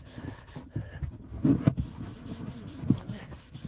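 A cloth rag rubbing over the oiled wooden side of a box in quick, irregular strokes, with a few light knocks as the box is handled.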